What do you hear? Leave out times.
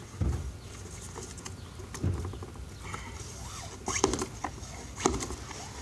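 Cardboard box being yanked and jolted by a paracord monkey fist lodged in it.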